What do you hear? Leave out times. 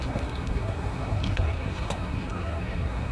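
Metal ladle stirring fish and sauce in a steel cooking pot, with a few light clinks and taps against the pot over a steady low rumble.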